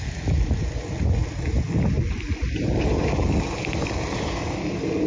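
Bicycle rolling along an asphalt road, with wind buffeting the microphone as an uneven low rumble that swells and fades.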